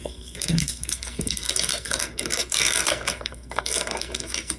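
Crinkling and rustling of a trading-card pack wrapper and cards being handled in gloved hands, in irregular bursts.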